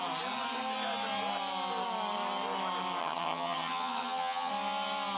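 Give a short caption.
Chainsaws running flat out through upright logs in a chainsaw race, the engine pitch dropping as each cut bites and rising again as it clears, over and over.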